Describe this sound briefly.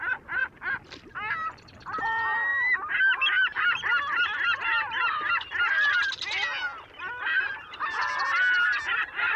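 A flock of birds calling.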